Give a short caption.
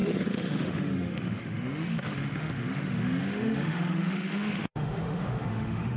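Subaru Impreza WRC rally car's turbocharged flat-four engine revving hard, its pitch rising and falling again and again as the driver accelerates, lifts and changes gear through the bends.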